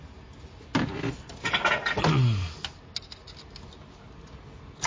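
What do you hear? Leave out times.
Steel tools clicking and clinking against the rocker arms and camshaft of a RAM 1500's 4.7-litre V8 as a screwdriver is used to pry the rocker arms free for a lifter change, in irregular sharp clicks.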